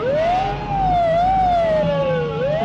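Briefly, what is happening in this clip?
Several fire-engine sirens wail and yelp together, overlapping, with two long horn blasts, as the apparatus responds to a call.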